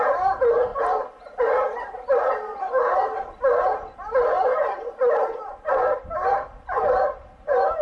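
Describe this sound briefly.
A pack of hunting hounds baying and barking without a break, many voices overlapping, at a mountain lion they have treed: the steady bay that tells the houndsmen the lion is up a tree.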